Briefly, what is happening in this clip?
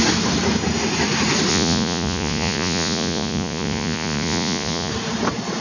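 Freight cars of a manifest train rolling past close by: a steady rumble and clatter of steel wheels on the rails, going on without a break as covered hoppers, gondolas and tank cars go by.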